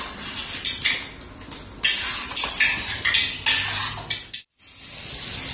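A spoon stirring and scraping thick batter in a bowl, in repeated strokes. After a brief cut about three-quarters of the way in, batter sizzles in hot oil in a wok.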